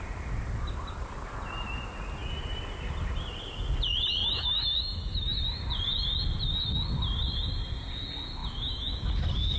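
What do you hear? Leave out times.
Wind gusting on the microphone as a low rumble.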